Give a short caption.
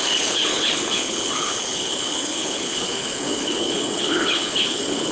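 Tropical rainforest ambience: a steady high-pitched insect drone.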